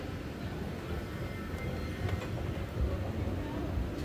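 Shopping-centre ambience: a steady low rumble of building machinery and air with faint indistinct voices and a few light clicks.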